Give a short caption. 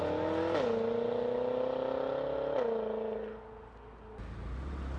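BMW M car's engine and exhaust under hard acceleration.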